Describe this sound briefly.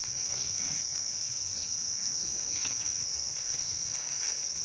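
Steady high-pitched drone of insects. Scattered crackles and scrapes of dry leaf litter and soil are heard as a knife digs and cuts at the ground.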